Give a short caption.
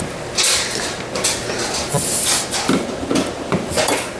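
Irregular sharp snapping clicks of static sparks jumping from the high-voltage charged face of a CRT television to a metal rod and fork.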